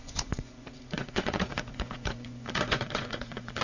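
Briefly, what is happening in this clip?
Fingernails tapping and scratching on the cardboard box of a pack of Crayola Super Tips markers, in an irregular run of quick clicks.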